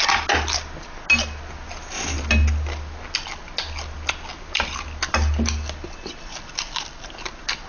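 Close-miked eating: chewing, with short sharp clinks and taps of a stainless ladle and chopsticks against the pot and dishes, scattered all through.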